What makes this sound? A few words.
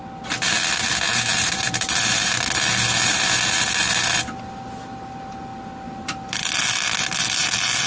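welder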